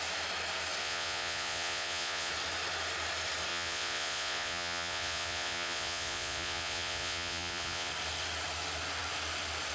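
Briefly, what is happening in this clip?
The twin Pratt & Whitney Canada PW119B turboprop engines of a Dornier 328-110 run as it taxis onto the runway.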